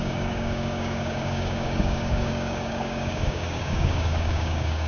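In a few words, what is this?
outboard motor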